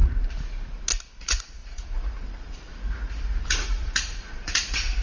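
Paintball markers firing, a run of sharp pops: two loud ones about a second in, then a faster scatter of shots from about four seconds on.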